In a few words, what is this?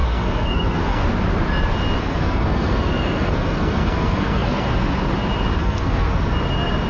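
traffic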